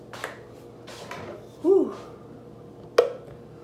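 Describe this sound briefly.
Handling noises, a few light knocks and clicks, as a person carries and holds an insulated tumbler of hot coffee.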